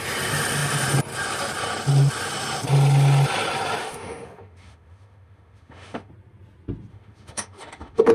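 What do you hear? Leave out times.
A gouge cutting a spinning wood blank on a wood lathe, a steady rough shaving hiss.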